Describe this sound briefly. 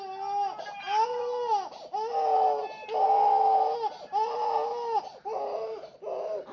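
A baby crying hard: a run of loud wails, each arching up and down in pitch, with short catches of breath between them.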